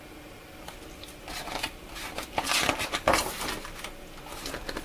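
Soft paper rustling as a page of a picture book is turned, in a few brief rustles between about one and a half and four seconds in.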